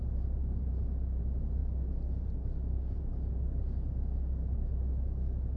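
Cab noise of a loaded Mercedes-Benz Actros articulated lorry on the move: a steady low engine drone with road rumble, unbroken throughout.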